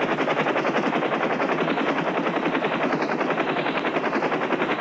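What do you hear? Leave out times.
Helicopter rotor sound, a rapid steady beating of the blades.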